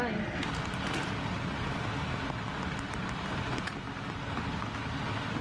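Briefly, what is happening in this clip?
Pot of water at a rolling boil with tortelloni cooking in it: steady bubbling.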